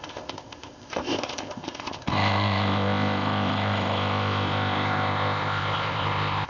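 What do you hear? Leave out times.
Small petrol engine of a vibratory plate compactor idling with a loose rattle.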